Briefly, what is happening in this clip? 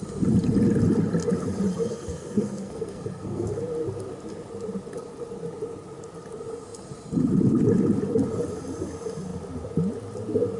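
Scuba diver's regulator breathing heard underwater.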